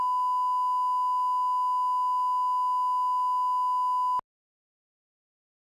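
Loud, steady 1 kHz reference tone of the kind played with television colour bars. It holds one unchanging pitch and cuts off suddenly about four seconds in.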